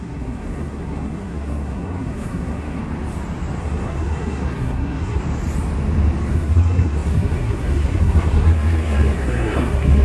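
Street traffic passing: a steady wash of engine and tyre noise, with a low rumble that grows louder in the second half.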